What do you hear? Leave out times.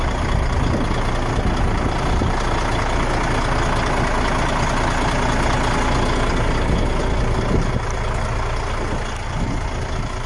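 DAF XF 105.410 truck's PACCAR MX straight-six diesel idling steadily.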